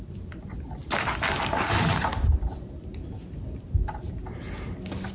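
Workbench handling noises from hands and diagonal cutters working wires on a headlight: a burst of rustling and scraping about half a second in, lasting about a second and a half and ending in a low thump, then a single sharp click about three and a half seconds in.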